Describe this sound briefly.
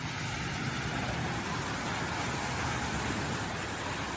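Sea waves breaking and washing up the shore, a steady rushing that swells and eases.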